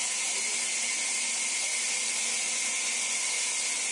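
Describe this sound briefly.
Sawmill band saw running and cutting timber: a steady, loud, high-pitched hiss with a constant whine that doesn't let up.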